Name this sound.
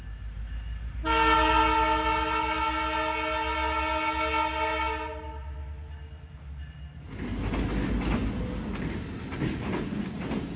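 freight train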